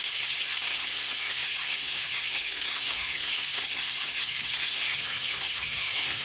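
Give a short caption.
Chicken pieces deep-frying in hot oil in a wok: a steady sizzle with a few sharp pops.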